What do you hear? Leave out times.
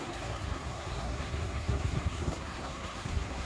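A shallow stream rushing over stones and small rapids: a steady flow of splashing water.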